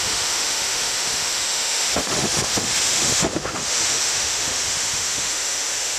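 Ocean surf washing in below a pier, a steady rushing wash, with wind buffeting the microphone in gusts about one and a half to three and a half seconds in.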